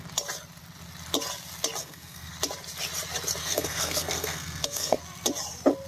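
Metal spatula stirring and scraping spice pastes through onion-tomato masala in a metal kadai, over a steady sizzle of the masala frying in oil. Irregular clicks and scrapes of the spatula on the pan, some with a brief metallic ring, come about every half second.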